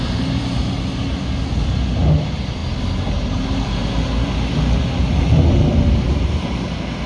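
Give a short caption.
JCB backhoe loader's diesel engine running and revving under load as it works earth. Several sharp knocks and clanks of the bucket and stones break through at irregular intervals.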